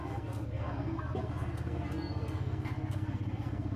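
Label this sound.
engine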